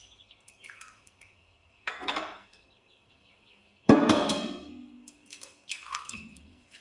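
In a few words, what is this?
dishes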